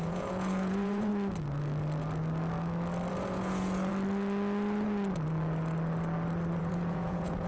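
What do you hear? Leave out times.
Skoda Fabia race car's engine heard from inside the cabin, pulling under load.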